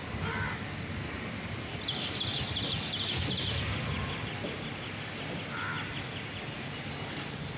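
Peacock shaking its raised train, a rapid dry rattle of the quills lasting under two seconds, about one and a half seconds in. Two faint short bird calls come before and after it.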